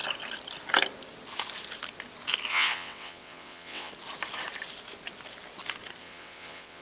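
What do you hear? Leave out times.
Crisp, flaky paratha crackling and crunching as it is handled, with scattered sharp clicks.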